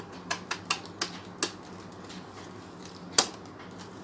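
Light plastic clicks and taps of the two speaker housings being handled and fitted end to end into a soundbar, with a sharper click about three seconds in.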